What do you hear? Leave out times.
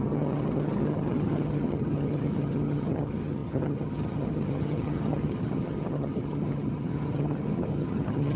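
Local passenger train running along the line, heard from inside the coach: a steady rumble of wheels on rail with light rattles and clicks.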